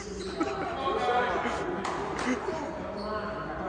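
Voices chattering in a large, echoing gymnasium, with a few sharp thuds on the hardwood floor about two seconds in.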